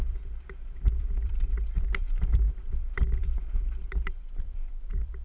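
Mountain bike ridden fast down a bumpy dirt trail, heard from a helmet-mounted camera: heavy wind rumble on the microphone with irregular clicks and clatter of the bike over the ground, getting quieter near the end.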